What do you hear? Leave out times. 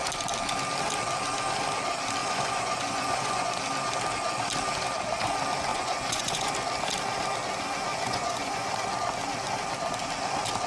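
Electric LEGO Powered Up motor whirring steadily as it drives a plastic conveyor-belt terrain through its gears, with a steady whine and scattered light plastic clicks as the belt and wheels run over the bumps.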